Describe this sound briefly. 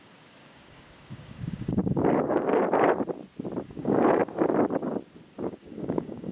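Wind buffeting the microphone in irregular gusts: a few short bursts.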